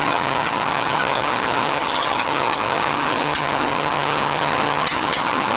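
Camshaft being slid by hand into a big-block Chevy engine block, with a few light metallic clinks as steel meets the block and cam bearings, over a steady background hum.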